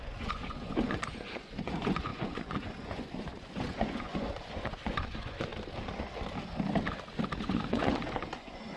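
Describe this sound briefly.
Orange Four full-suspension mountain bike clattering down a steep, rocky descent: a dense, irregular run of knocks and rattles from the bike over stones, with a steady low rumble underneath.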